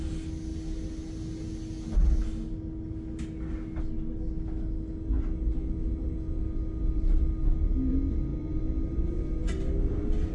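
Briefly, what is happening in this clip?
Inside a Solaris Urbino 9 IV LE Electric city bus: two short door-warning beeps.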